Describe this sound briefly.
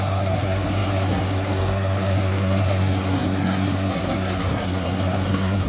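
Kubota DC70 rice combine harvester working through lodged rice in mud: its engine runs steadily with a strong low hum, under a dense mechanical noise from the machine.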